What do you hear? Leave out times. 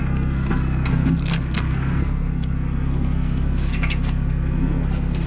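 Clicks, scrapes and crinkling plastic as solar rack hardware and a pump part are handled and unwrapped, over a steady low engine hum.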